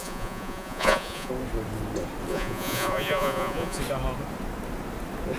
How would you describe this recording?
Trail makers craft a new trail through the hills alongside the Saguenay Fjord, working with granite they hammer to fill in between each step.